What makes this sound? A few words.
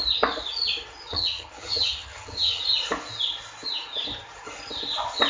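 bird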